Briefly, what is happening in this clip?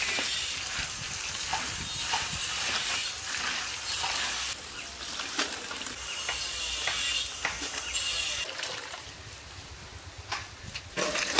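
A raw mango being peeled against a curved blade, with scattered scraping ticks and a few short high chirps.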